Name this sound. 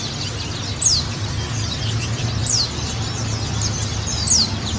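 white-eye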